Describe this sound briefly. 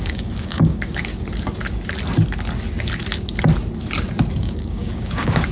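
A utensil stirring a thick, sticky mix of shredded chicken and cream cheese in a glass bowl, making soft wet squelching, with four sharp knocks as it strikes the bowl.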